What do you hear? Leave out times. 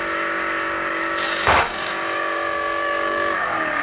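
Electric motor of a homemade balloon-blowing machine switched on, running steadily as it inflates a balloon.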